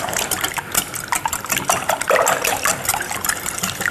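Metal wire whisk beating raw eggs in a glass bowl: rapid, irregular clicks of the wires against the glass over a wet sloshing of the egg.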